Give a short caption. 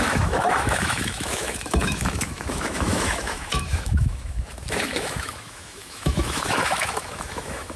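Long-handled tool chopping and scraping into thin pond ice and slush, with sharp cracks and splashing of water and broken ice: an ice-dive entry hole being broken out and cleared.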